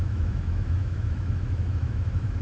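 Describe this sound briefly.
Car driving, heard from inside the cabin: a steady low rumble of tyres and engine on the road.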